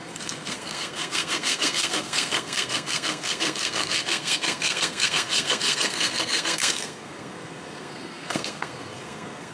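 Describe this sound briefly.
Bahco Laplander folding pruning saw cutting through a dry dead branch by hand.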